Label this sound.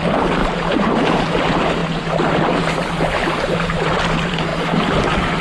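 water splashing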